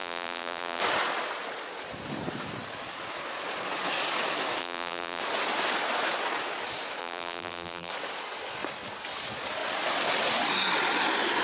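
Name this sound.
waves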